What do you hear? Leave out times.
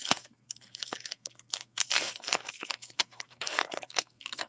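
A crimp-edged trading-card pack wrapper being handled and torn open by hand: scattered light crinkles.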